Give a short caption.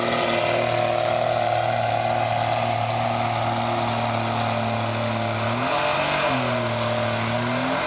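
Dodge pickup truck's engine held at high, steady revs under full load while pulling a weight-transfer sled.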